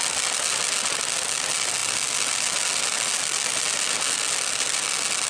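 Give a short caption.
Ground fountain firework spraying sparks: a steady loud hiss with dense fine crackling.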